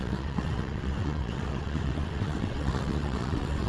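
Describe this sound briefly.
Freight train cars rolling past at close range.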